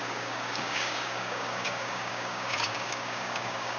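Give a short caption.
Steady workshop background hiss with a low hum, broken by a few light clicks and knocks as the exhaust pipe is handled and lined up.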